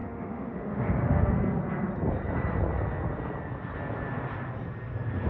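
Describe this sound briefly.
Large military jet's engines rumbling, with a high turbine whine that falls slowly in pitch.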